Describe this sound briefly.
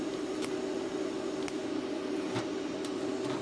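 TIG welder buzzing steadily with crackles and clicks as pie-cut exhaust pipe sections are tack welded together.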